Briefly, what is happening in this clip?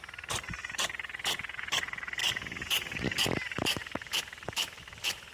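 Big gun sprinkler on a hose-reel irrigator.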